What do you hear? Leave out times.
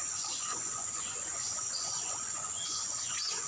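Steady high-pitched drone of insects.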